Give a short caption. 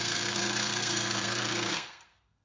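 Cordless power driver running lock nuts down onto the door-hinge bolts in bursts.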